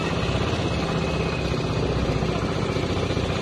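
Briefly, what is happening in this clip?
Small wooden boat's engine running steadily under way, with a fast, even chug.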